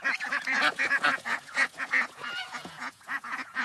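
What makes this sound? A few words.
duck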